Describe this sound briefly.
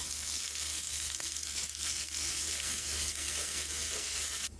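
Strips of yacon tipped into a hot Comet solo frying pan and sizzling loudly as they are stirred with tongs.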